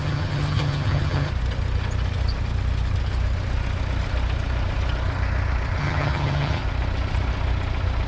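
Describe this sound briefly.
1968 International Harvester B275's 2.3-litre four-cylinder diesel engine running steadily under load, pulling a two-furrow trailed plough through the soil.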